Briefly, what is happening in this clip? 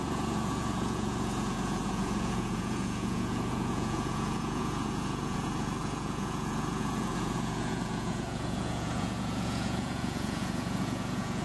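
Walk-behind brush mower's small gas engine running steadily as it cuts through tall, overgrown grass.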